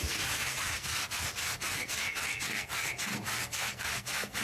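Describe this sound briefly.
Hands rubbing briskly over a person's upper back through a thin top during a soft-tissue massage of back knots.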